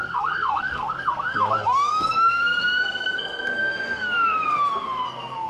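Emergency vehicle siren: a fast up-and-down yelp for about two seconds, then a switch to a long wail that rises, holds for about two seconds and slowly falls.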